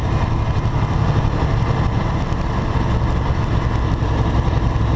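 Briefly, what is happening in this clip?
Steady low drone of a semi truck's engine and road noise heard inside the cab while cruising at highway speed.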